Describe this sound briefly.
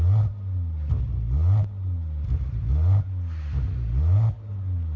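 Maserati Ghibli engine revved in repeated quick blips through an RES Racing aftermarket valved exhaust with quad tips, the car standing still, with sharp cracks at many of the blips.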